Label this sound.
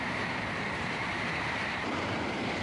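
high-speed train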